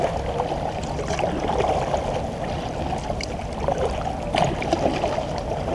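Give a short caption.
Water trickling and splashing off a kayak paddle's blades during steady strokes and lapping against the hull of a Bonafide SS127 fishing kayak, with a few sharp clicks.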